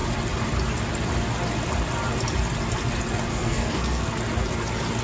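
Battered shrimp deep-frying in a saucepan of hot oil, a steady sizzle and bubbling.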